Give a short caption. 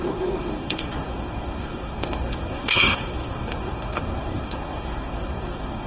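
Scattered sharp clicks and crackles over a quiet background, irregular.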